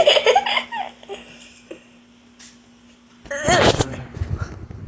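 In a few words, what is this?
laughter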